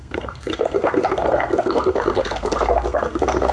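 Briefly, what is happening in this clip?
Breath blown through a drinking straw into a plastic cup of water, bubbling continuously with a rapid, irregular gurgle.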